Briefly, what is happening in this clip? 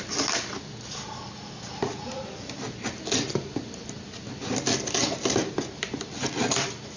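Scissors cutting and scraping through packing tape on a cardboard shipping box: irregular snips and scratches of the blades on tape and cardboard, with the box being handled.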